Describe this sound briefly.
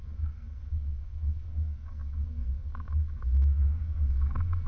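Toyota off-road vehicle's engine rumbling low and steady while crawling along a rutted mud trail, heard from the hood. Scattered knocks and rattles come from the body jolting over the ruts.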